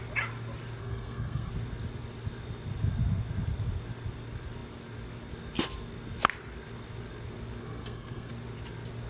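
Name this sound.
air rifle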